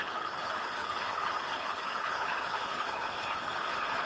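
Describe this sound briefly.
Model railway locomotive running along the track: the small electric motor whirs and the wheels rattle over the rail joints, getting steadily louder as it approaches.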